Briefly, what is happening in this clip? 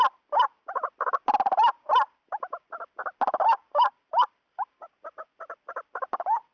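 White-breasted waterhen lure call.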